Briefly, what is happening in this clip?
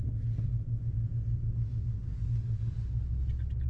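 Steady low rumble of road and engine noise inside the cab of a pickup truck moving along a paved road.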